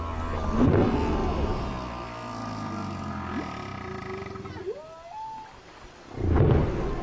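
Whale calls: drawn-out moans and upward-sliding, bending whoops, with a held multi-tone cry in the middle, broken by two sudden loud sounds about half a second in and near the end.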